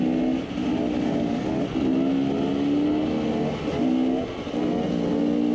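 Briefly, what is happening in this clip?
Enduro dirt bike engines revving during wheelies. The pitch rises and falls with the throttle.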